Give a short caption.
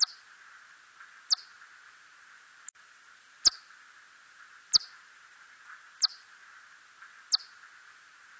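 Red bat (Myotis rufoniger) calls.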